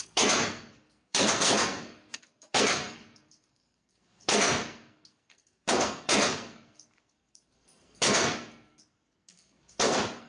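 9mm pistol shots, about ten, unevenly spaced with one quick pair about half a second apart, each ringing off the hard walls of an indoor range. The shooter is firing the Arex Rex Delta in double taps from the holster, and the slide locks back on an empty magazine after the last one.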